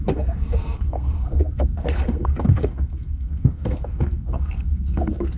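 Sounds aboard a small sampan at sea: a steady low rumble with many irregular small knocks and slaps.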